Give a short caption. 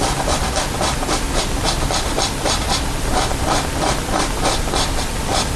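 Bristle fan brush scrubbing oil paint onto a canvas to lay in a dark shadow.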